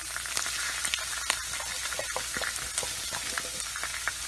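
Chopped red onion frying in hot oil with curry leaves: a steady sizzle with frequent sharp crackles and pops.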